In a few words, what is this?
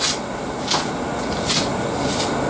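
clicks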